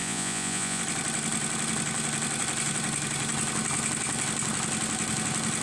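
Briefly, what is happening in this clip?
Tajima Neo multi-needle embroidery machine stitching steadily at speed.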